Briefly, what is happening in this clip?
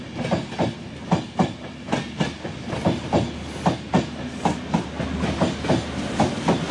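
Enterprise passenger train rolling through at speed over jointed track: its wheels clack in a rapid, steady rhythm as each bogie crosses the rail joints, over a low rumble that is loudest as the front of the train passes.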